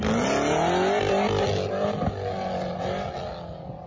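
Off-road buggy's engine revving hard with a climbing pitch as it powers up a dirt climb, then fading as it pulls away. A single sharp knock comes about two seconds in.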